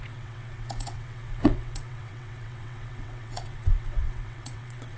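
Scattered clicks of a computer mouse and keyboard keys, with two dull low thumps about four seconds in, over a steady low hum.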